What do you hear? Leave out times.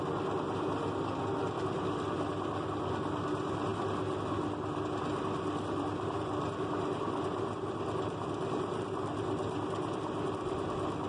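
Electric motor of a metallographic lapping machine switched on and running steadily, its cloth-covered polishing disc spinning under a hand-held aluminium specimen during final polishing to a mirror finish. The hum comes on suddenly and holds at an even pitch.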